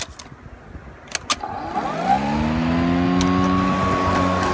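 Kobalt 80-volt cordless electric lawn mower starting: a few sharp clicks, then about two seconds in the motor spins up with a rising whine and settles into a steady hum.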